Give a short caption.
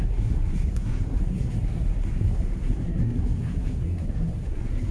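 Airliner cabin noise during landing: a loud, steady low rumble of engines and rushing air.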